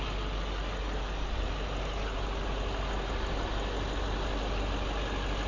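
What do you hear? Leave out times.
6.6-litre Duramax LMM V8 diesel idling steadily.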